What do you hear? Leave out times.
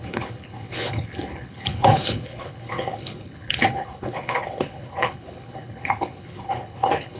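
Alabai (Central Asian Shepherd) puppy chewing and gnawing on a piece of raw meat.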